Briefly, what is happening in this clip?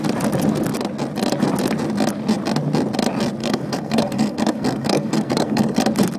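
Trek Top Fuel 9.9 SSL full-suspension mountain bike being ridden over dirt, heard close to the frame: a continuous run of fast clicks and rattles from the bike, with tyre noise over the ground. The bike has a creak that the rider is trying to capture.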